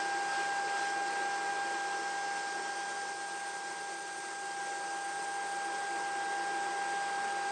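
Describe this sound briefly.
CNC milling machine's spindle and end mill cutting a metal part: a steady high-pitched whine over a hiss of cutting.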